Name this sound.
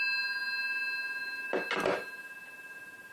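telephone bell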